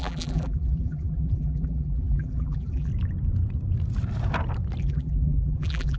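Wind rumbling on the microphone, with water lapping and splashing against the kayak's hull in irregular bursts.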